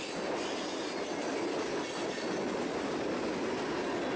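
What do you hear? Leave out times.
Freight cars, hoppers and tank cars, rolling past with a steady rumble of steel wheels on rail.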